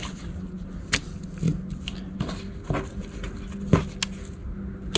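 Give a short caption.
Fillet knife scraping and rubbing along a stone cutting board as flounder fillets are skinned and trimmed, with scattered sharp knife taps and knocks.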